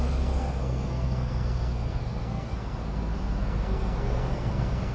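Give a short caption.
LAZ A183D1 city bus under way.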